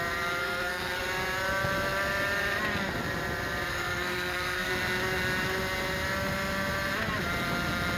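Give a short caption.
Suzuki RGV250 two-stroke V-twin racing engine heard from on board at high revs.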